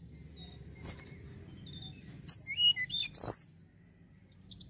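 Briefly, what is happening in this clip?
Tledekan gunung (blue flycatcher) singing in short separate phrases of clear, high whistled notes, falling slurs and brief rapid trills.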